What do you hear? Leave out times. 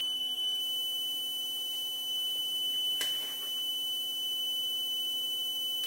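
Technics RS-M275X cassette deck playing a steady 3 kHz test tone from a test tape to check its tape speed after a new cam belt.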